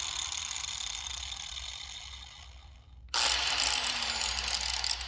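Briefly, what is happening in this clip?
Bauer corded right-angle grinder running with no load.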